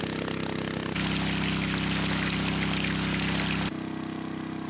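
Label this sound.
water pump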